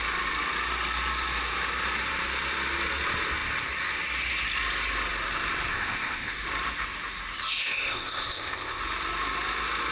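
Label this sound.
go-kart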